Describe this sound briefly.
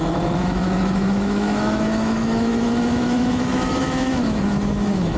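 Honda CBR650R inline-four engine idling steadily.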